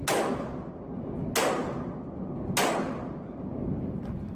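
Three heavy hammer blows on a steel intermodal barrier lock box bolted to a shipping container's door, evenly spaced about a second and a quarter apart. Each is a sharp metal clang that rings out briefly.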